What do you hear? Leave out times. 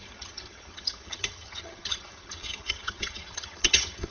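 Eating by hand from stainless steel plates: fingers mixing and scooping rice against the metal, with small clicking and scraping sounds, along with chewing and mouth sounds.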